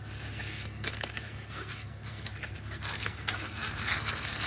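Packaging being handled: cardboard box flaps, foam inserts and a plastic bag rustling, crinkling and scraping in uneven bursts as a boxed car stereo is pulled from its box, over a steady low hum.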